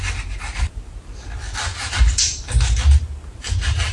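A knife cutting a mango on a plastic cutting board: a run of faint scraping strokes, the sharpest a little after the middle, with a few soft knocks of the knife and fruit on the board.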